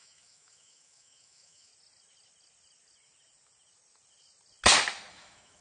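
A marble gun fired once about five seconds in: a single sharp crack that dies away within about half a second.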